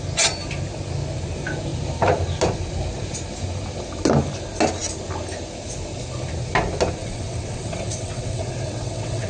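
A spoon knocking and clinking against stainless-steel lunch containers as cooked rice is scooped in: a handful of separate knocks, the loudest about halfway through, over a low steady hum.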